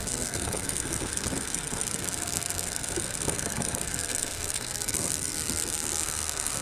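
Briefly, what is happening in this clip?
Toros GP 500 riding along the road, its engine running under steady wind and road noise on the handlebar-mounted camera.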